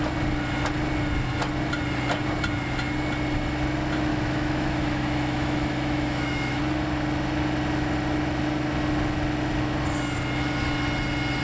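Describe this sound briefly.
John Deere 2025R compact tractor's three-cylinder diesel engine running steadily while working the 270A backhoe as it digs, with a higher thin tone that comes and goes and a few faint knocks.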